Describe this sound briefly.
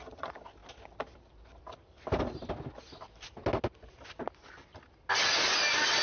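DeWalt circular saw running and cutting through pallet wood, its whine wavering under load.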